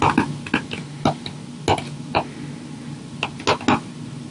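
Plastic stylus tip tapping and clicking on a tablet screen during handwriting: about a dozen faint, sharp clicks at irregular spacing.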